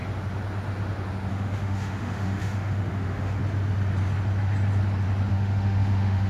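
An engine running steadily with a constant low hum, growing slightly louder toward the end.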